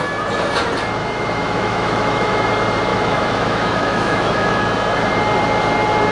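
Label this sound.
subway train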